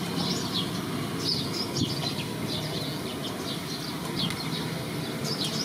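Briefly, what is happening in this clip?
Outdoor ambience of many short, high bird chirps scattered throughout, over a steady background hiss.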